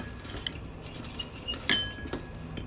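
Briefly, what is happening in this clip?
A fork clinking against a bowl while stirring flour seasoning. There are scattered single taps, each ringing briefly.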